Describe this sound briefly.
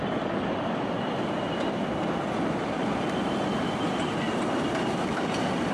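An R62A subway train of the 1 line running into an elevated station: steel wheels rumbling on the elevated structure, growing steadily louder as it approaches and draws alongside the platform, with rail clatter throughout.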